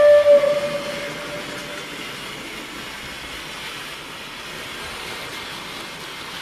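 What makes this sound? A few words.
steam whistle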